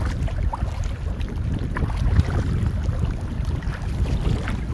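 Wind buffeting the microphone in a steady low rumble, with light splashes of feet wading through shallow sea water.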